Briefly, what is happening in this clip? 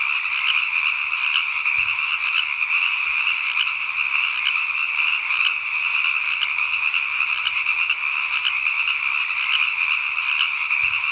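A dense chorus of frogs calling steadily, many voices blended into one unbroken trill with no pauses.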